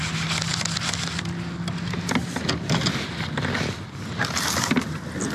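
Kayak being paddled: paddle strokes through the water with frequent clicks and knocks of gear against the plastic hull, over a steady low hum that fades out about halfway through.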